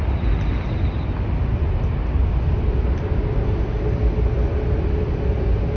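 Steady outdoor rumble and hiss, with a faint steady hum joining about halfway through.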